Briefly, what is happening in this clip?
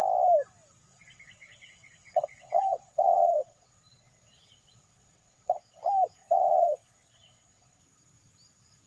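Spotted dove cooing.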